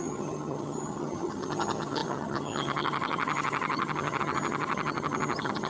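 Male flame bowerbird's display sound during its courtship dance: a rapid rattling train of about a dozen clicks a second. It sounds strange, almost robotic, and starts about one and a half seconds in, growing loudest in the middle.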